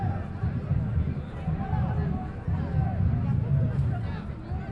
Occupy Brussels, Avenue du Roi Albert II, the Feminists
City of Brussels, Belgium, 15 October 2011, 14:27